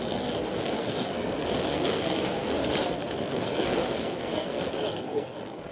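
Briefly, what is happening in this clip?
Wind rushing over the microphone of a mountain bike descending a dirt trail at speed.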